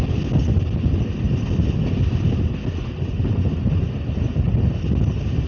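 Wind buffeting the microphone at the open window of a moving passenger train, over the steady running rumble of the train.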